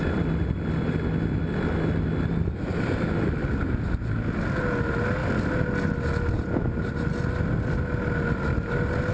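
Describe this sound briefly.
Electric motor and propeller of a GWS Slow Stick RC airplane heard through its onboard camera.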